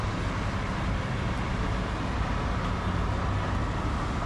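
Steady road traffic noise from motor vehicles on a busy city avenue: an even low rumble with a hiss above it and no single standout event.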